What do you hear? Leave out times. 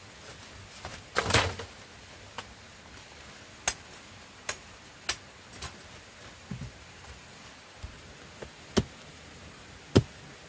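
Scattered sharp knocks and clicks, like hard objects being struck or handled.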